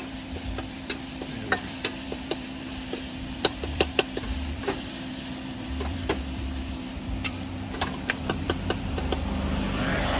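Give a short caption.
Metal ladle and spatula scraping and tapping against a wok as minced pork for pad kaphrao is stir-fried until its liquid has cooked off. The taps are sharp and irregular, some in quick clusters, over a faint sizzle and a steady low hum.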